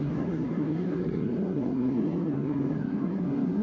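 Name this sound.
forge burner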